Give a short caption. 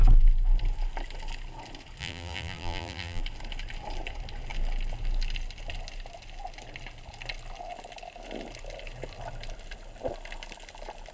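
Muffled underwater water noise heard through a camera's waterproof housing on a speargun.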